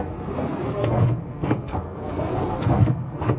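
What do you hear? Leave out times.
BBM FP500HSE automatic film bundling machine running as it wraps cartons in film.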